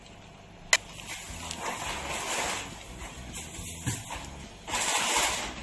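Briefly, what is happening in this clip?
Gloved hands handling raw fish steaks in plastic bowls while coating them in marinade.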